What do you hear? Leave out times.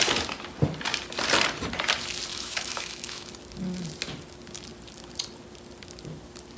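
A crinkly shop bag being opened and a plastic-wrapped item handled.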